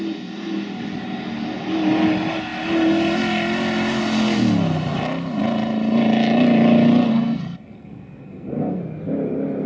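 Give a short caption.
Triumph TR7 V8 rally car's V8 engine driven hard as it approaches, its note rising through the gears.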